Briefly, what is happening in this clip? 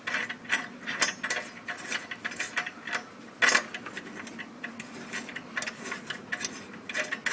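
Mower blade bolt and washers being turned in by hand.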